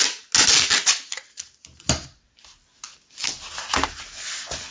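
Hands rubbing and pressing on a corrugated cardboard package sealed with packing tape. There are two loud brushing scrapes in the first second, a knock about two seconds in, then softer rubbing.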